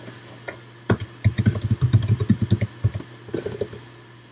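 Typing on a computer keyboard: a quick, irregular run of key clicks that begins about a second in, then a brief pause and a last few keystrokes.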